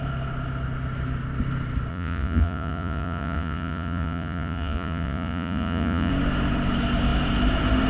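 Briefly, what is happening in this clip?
ATV engine running under way.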